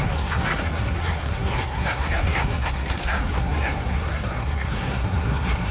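Miniature Schnauzer puppies playing on paving: faint panting and scattered small clicks and scuffles, over a steady low rumble.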